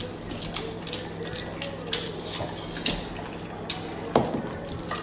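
Irregular light clicks and clinks, about two a second, over a steady low hum; the sharpest click comes a little over halfway through.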